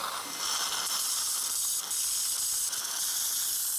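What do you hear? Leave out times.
Dental surgical equipment during guided implant drilling with a 20:1 contra-angle handpiece, heard as a loud steady hiss. A few short hissing spurts come first.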